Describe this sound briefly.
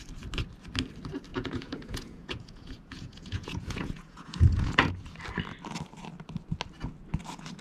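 Hands handling a plastic jar lid, coaxial cable and electrical tape wrapped over a wire joint. A scattered series of small clicks, rustles and crinkles.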